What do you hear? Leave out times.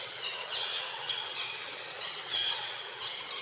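Tropical forest ambience: a steady high-pitched insect drone.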